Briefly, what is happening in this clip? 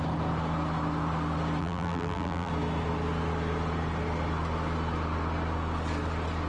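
Kubota BX compact tractor's three-cylinder diesel engine running steadily under load, driving a Land Pride rotary cutter (bush hog) through tall weeds.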